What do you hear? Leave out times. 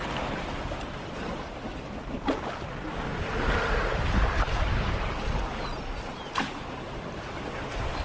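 Water rushing and splashing along the hull of a small wooden sailing proa under way, with now and then a sharper slap. Wind buffets the microphone in rumbling gusts that swell and fade.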